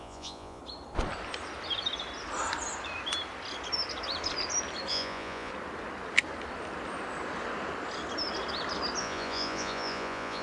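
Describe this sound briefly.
Mountain river rushing steadily.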